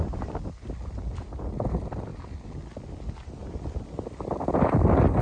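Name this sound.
wind noise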